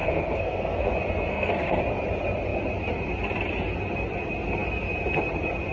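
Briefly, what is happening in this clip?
Steady machinery drone with a constant high-pitched whine, from ground and loading equipment heard from inside a Boeing 787-9's lower cargo hold during cargo loading.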